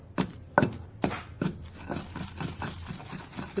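Pestle pounding cucumber chutney in a granite stone mortar: dull knocks about every 0.4 seconds for the first second and a half, then softer, lighter strokes.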